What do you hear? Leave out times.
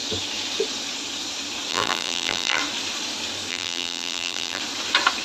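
Steady sizzle of chicken frying in hot oil in a pan, with a few light knocks as marinated chicken pieces are set down in an air fryer's metal basket.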